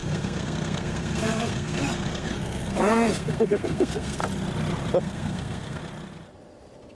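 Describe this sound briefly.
Small boat's outboard motor running at a steady low speed.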